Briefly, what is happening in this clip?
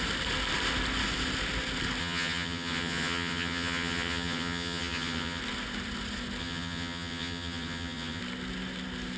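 Ski-Doo Renegade 1200 snowmobile's four-stroke engine running under way.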